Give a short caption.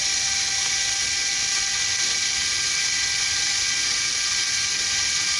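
LEGO M motor and its 8:1 gear train driving the boom winch, whirring steadily with a high gear whine as the boom is lowered.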